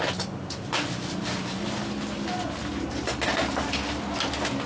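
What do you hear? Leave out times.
Bubble wrap and plastic packaging crinkling and crackling as it is cut open with a box cutter: an irregular run of sharp crackles and clicks, a few louder than the rest, over a steady low hum.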